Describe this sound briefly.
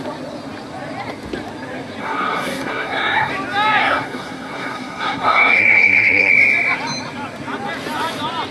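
Umpire's whistle.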